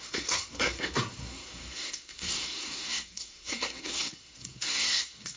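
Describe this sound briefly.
Irregular scraping and rubbing strokes mixed with clicks and light knocks.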